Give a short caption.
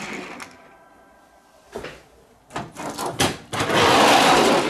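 Small die-cast toy vehicles handled on a hard play board: a cluster of sharp clicks and clacks as they are set down.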